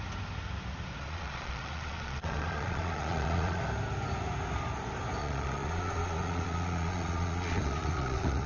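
Large vehicle engine running steadily under way, with a strong low rumble; it cuts about two seconds in to a louder stretch of the same kind of engine noise.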